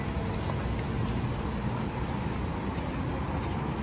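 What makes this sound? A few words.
traffic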